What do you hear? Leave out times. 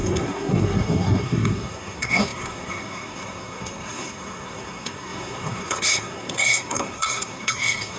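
Spoon and chopsticks clinking and scraping against a hard plastic plate while eating, in scattered sharp clicks with a light ring.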